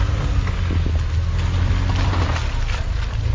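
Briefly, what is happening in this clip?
4x4 off-road vehicle engines running close by on a snowy dirt track.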